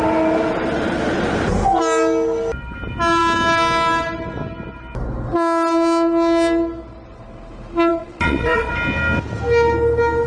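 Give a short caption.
A run of New Zealand diesel locomotive air horns cut together.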